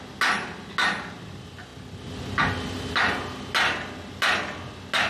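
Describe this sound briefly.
Hammer striking a steel frame joint with sharp, ringing blows.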